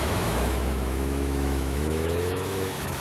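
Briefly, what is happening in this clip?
Heavy road traffic passing close by: a car-transporter lorry and cars.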